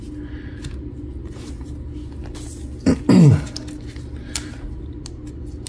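A man clears his throat once, a short loud rasp about three seconds in. Around it are a few faint clicks and rustles of trading cards being handled and slid into a plastic sleeve.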